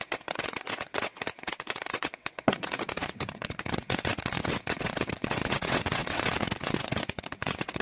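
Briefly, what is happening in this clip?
Small Black Cat ground fountain (the silver-stars tube of a Color Medley three-pack) burning as it sprays sparks. It makes a continuous hiss thick with sharp crackling pops.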